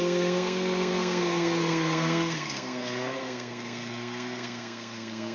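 A 4x4 off-road vehicle's engine held at high revs, then easing off to lower revs and going quieter about two seconds in.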